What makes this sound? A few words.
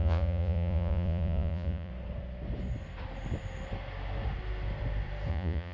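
loader engine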